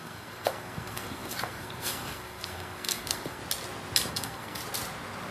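Black-capped lory rummaging in a clear plastic tub of rice: about ten short, scratchy clicks and rustles of rice grains and claws against the plastic, irregularly spaced and more frequent in the second half.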